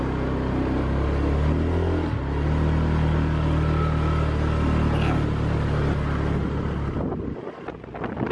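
125 cc moped engine running under way, with wind on the microphone; the engine note steps up in pitch about two seconds in, holds steady, then eases off near the end.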